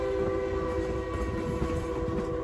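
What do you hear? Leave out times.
Chime steam whistle of a K-28 steam locomotive sounding a chord of several notes in long blasts.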